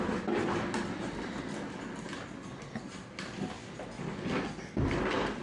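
Plastic wheels of a toddler's tricycle and a ride-on toy fire truck rolling across a hard wood-look floor, with a few knocks and a heavier thump about five seconds in.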